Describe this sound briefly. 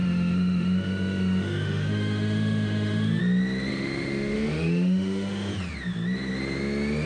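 Triumph Daytona 675R three-cylinder engine through a Scorpion full exhaust with the cat removed, rear wheel spinning free on a paddock stand.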